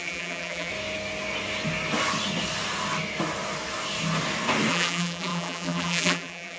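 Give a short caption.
Upright or canister vacuum cleaner running steadily with a whine.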